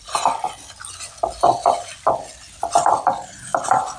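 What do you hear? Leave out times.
Raw pork being mixed with chopped shallots and seasonings by a hand in a thin plastic glove in a ceramic bowl: irregular squelching and plastic rustling, with the odd light knock against the bowl.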